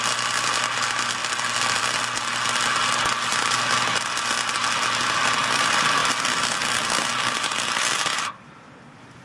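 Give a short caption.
Flux-cored arc welding with a 90-amp Harbor Freight wire-feed welder.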